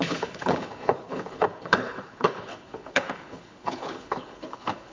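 A plastic wheel-arch liner being pushed and worked into place in a car's front wheel well by hand: irregular sharp plastic knocks and clicks, with rustling scrapes between them.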